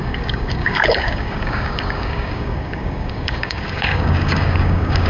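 Shallow water sloshing at the bank just after a fish is let go, with a few sharp clicks. A low steady hum sets in about two-thirds of the way through.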